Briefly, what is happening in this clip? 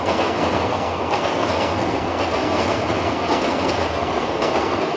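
Keikyu 1000 series electric train crossing a steel truss railway bridge.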